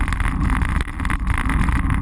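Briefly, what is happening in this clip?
Road noise from a bicycle rolling over rough asphalt, picked up through a handlebar-mounted GoPro Hero: a loud, steady rumble with many small rattling knocks from vibration.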